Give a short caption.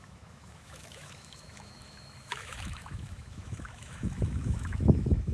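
A radio-controlled model seaplane taking off from the water.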